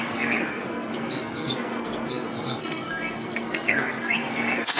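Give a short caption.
Songbird chirping.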